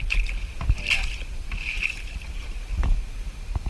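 Kayak paddle strokes: the paddle blade dipping and splashing in the water beside a plastic kayak, with a few sharp knocks spread through the strokes.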